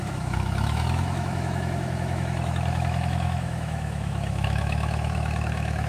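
Farm tractor engine running steadily under load as it hauls a full load of rice sacks up a steep slope. It sags briefly at the start, then picks up about half a second in and holds a steady low drone.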